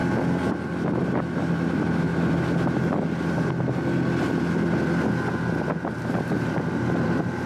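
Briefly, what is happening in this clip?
Ski-Doo snowmobile engine running steadily under way, heard from the rider's seat.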